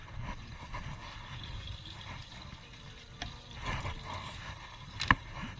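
Steady low wind and water noise around a small fishing boat, with scattered handling knocks and clicks and one sharp click about five seconds in.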